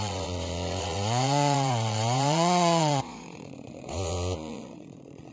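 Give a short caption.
Stihl MS462 two-stroke chainsaw, its square-ground chain ripping lengthwise along the grain of a white fir log. The engine pitch rises and falls over and over as the chain digs in and frees.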